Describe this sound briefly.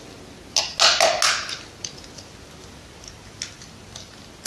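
Eggs tapped and cracked against the rim of a glass mixing bowl.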